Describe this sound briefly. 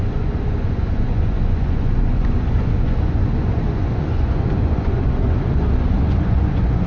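Steady low rumble of a bus's engine and tyres on the highway, heard from inside the cabin, swelling a little at times.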